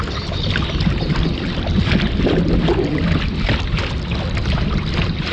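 A kayak on open water: steady rumble with many irregular small splashes and knocks around the hull.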